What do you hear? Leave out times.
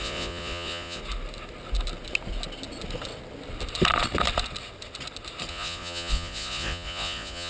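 Handling noise from a camera being moved about: rattling and clattering.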